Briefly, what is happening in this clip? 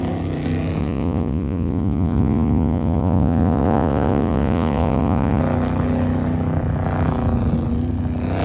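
Off-road race vehicle's engine revving hard through a mud-race run.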